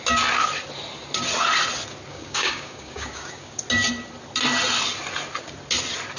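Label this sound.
ladle and pan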